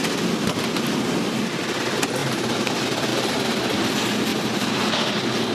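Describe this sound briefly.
Steady, loud noise of automated fried rice factory machinery running.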